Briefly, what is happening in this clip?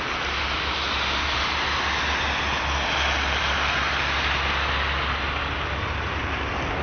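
Airbus A330-300 with Rolls-Royce Trent 700 engines on final approach and touchdown.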